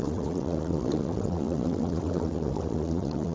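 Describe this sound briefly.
Steady, muffled underwater ambient noise, heard through a camera sealed in an underwater housing, mostly low in pitch and without distinct events.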